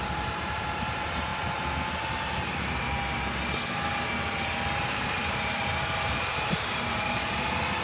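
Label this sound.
truck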